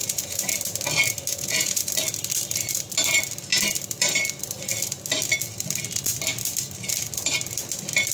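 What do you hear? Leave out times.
Metal spoon stirring and scraping whole spices (coriander seeds, ajwain, black pepper, cloves and cinnamon sticks) as they dry-roast on a flat tawa, giving an irregular run of clicks and scrapes over a light sizzle.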